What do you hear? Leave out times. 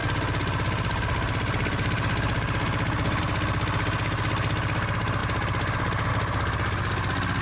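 Wooden fishing boat's engine running steadily under way, a loud, even, deep drone.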